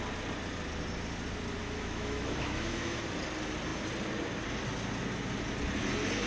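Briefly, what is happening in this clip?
JCB telehandler's diesel engine running as the machine manoeuvres to clear manure from the shed.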